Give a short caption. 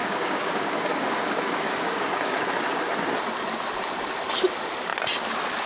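Shallow river running over rocks, a steady rushing of water.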